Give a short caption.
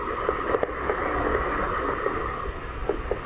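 Rain falling, picked up by a CCTV camera's microphone as a steady hiss with many scattered drop ticks.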